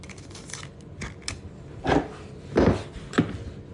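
A trading card sliding into a rigid clear plastic toploader, a light scraping rustle with small clicks. Then three sharp knocks as the toploader is set down into a plastic card stand, the middle knock the loudest.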